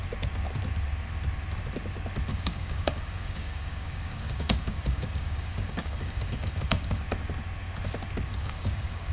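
Computer keyboard typing: irregular key clicks, some louder than others, over a steady low hum.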